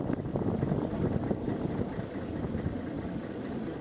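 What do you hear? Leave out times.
Diesel engine of a Nanbu Jukan Railway KiHa 10 rail bus idling with the railcar standing still, a steady, rattly running sound.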